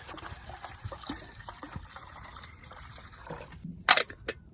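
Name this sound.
water pouring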